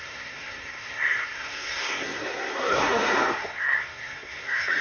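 Crows cawing, three short caws, with a spell of water splashing in a basin around the middle as a fish is handled in it.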